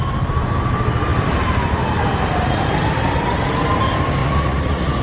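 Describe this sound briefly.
Heavy road traffic running steadily.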